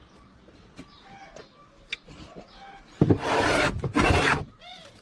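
Two strokes of a hand tool rubbed hard across wood, about three seconds in, each lasting under a second; a single sharp knock follows near the end, with faint light taps before the strokes.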